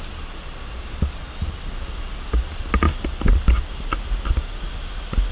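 Jeep Wrangler off-roading on a rough trail: a steady low rumble with a run of sharp knocks and clunks, bunched together in the middle and loudest about three seconds in.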